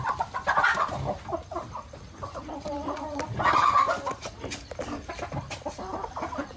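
A flock of chickens clucking as they feed, with short overlapping calls and two louder calls, about half a second in and about three and a half seconds in.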